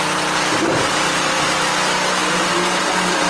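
Steady hum and hiss of workshop machinery running, with one short soft blip about half a second in.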